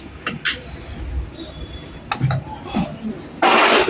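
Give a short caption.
Aluminium pressure cooker being handled as its lid is closed and locked: a few scattered small metallic clicks.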